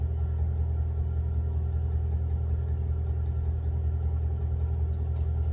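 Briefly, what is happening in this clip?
A steady low mechanical hum, unchanging throughout.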